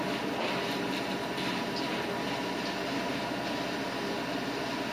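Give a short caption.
A Tarrant leaf vacuum unit runs steadily with an engine-and-fan drone while its hose sucks up and shreds a pile of leaves. A few sharp knocks break through.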